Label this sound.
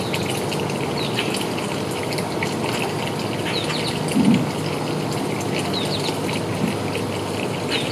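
bird ambience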